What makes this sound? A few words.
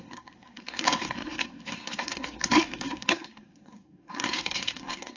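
foil packaging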